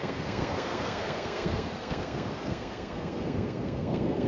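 Wind buffeting the microphone over the rush of water along the hull of a sailboat under way in a fresh breeze; a steady noise with no distinct knocks or tones.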